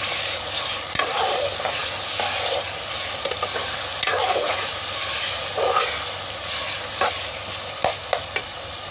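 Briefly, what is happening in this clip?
Chopped onions, tomatoes and green chillies sizzling in hot oil in a steel pot.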